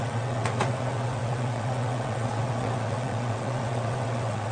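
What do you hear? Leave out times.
A steady mechanical hum with an even hiss over it, like a fan running.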